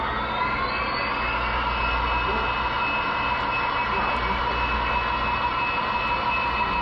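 Model train running on the layout, with a steady whine that rises in pitch over the first second or so and then holds.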